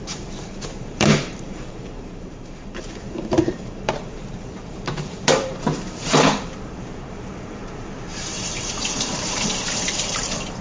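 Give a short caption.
Kitchen counter sounds: one sharp knock.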